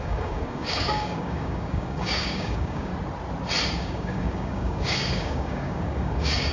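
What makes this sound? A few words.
breathing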